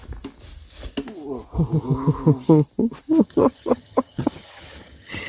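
A person laughing: a drawn-out voiced laugh that breaks into short rhythmic pulses, about three a second, then fades.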